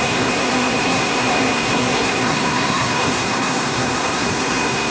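Steady hum and hiss of a running fan, with a faint high whine in it.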